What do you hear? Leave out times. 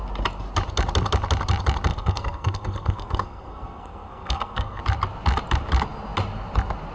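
Typing on a computer keyboard: quick runs of key presses.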